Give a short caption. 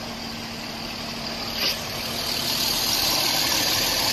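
Toyota Crown's 3.0-litre naturally aspirated V6 idling steadily.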